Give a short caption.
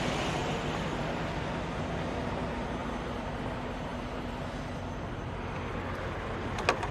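Sharp, scattered clicks and knocks of a semi truck's side fairing access door and its latch being worked by hand, over a steady low engine hum.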